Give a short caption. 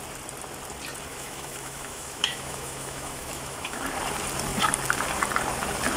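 Cornstarch-coated tofu pieces deep-frying in hot vegetable oil: a faint sizzle and bubbling.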